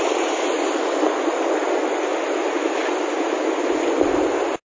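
Mountain stream rushing over rocks and small rapids: a steady, even rush of water that cuts off suddenly near the end.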